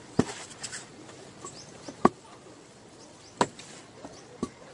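About five sharp, short knocks and clicks, spaced unevenly, as small wooden toy-boat pieces (a carved hull and a cabin frame) are handled and set down on a cloth-covered table.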